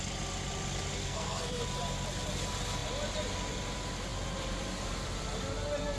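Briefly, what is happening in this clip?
Diesel engine of a compact excavator running steadily.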